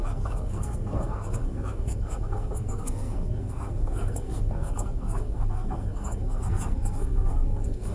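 Pen writing on paper: a quick run of short scratching strokes as words are written out by hand, over a low steady hum.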